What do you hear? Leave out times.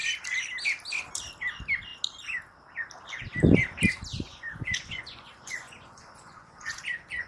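Young domestic ducklings peeping in quick runs of short, high chirps, several birds at once, with a few dull knocks now and then.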